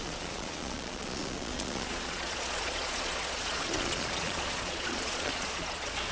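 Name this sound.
water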